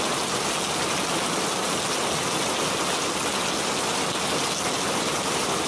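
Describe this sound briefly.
Steady rain falling: an even hiss of drops with small scattered ticks, unchanging throughout.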